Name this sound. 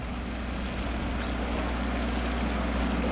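footsteps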